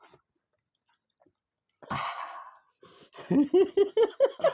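A man laughing loudly in a quick run of short 'ha' bursts that climb in pitch, starting a little past the middle. A short breathy sound comes about two seconds in.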